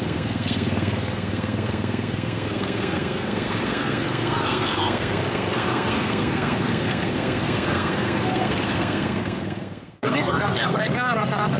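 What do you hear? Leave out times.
Motorbike engines running as a convoy rides past on the street, with people shouting over them.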